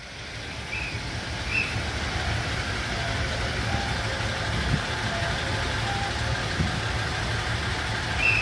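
Diesel railcar engine idling steadily, a low rumble, with a few short high chirps over it near the start and near the end.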